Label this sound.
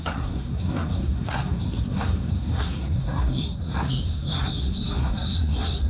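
songbird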